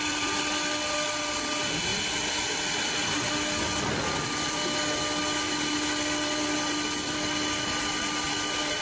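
CNC wood lathe machining a rotating wooden spindle blank: a steady motor whine over the rough, continuous noise of a cutter spindle milling grooves into the wood, swelling briefly louder about four seconds in.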